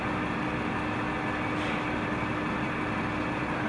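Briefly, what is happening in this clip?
Heavy diesel plant running steadily, most likely the mobile crane's engine holding the suspended kiln section.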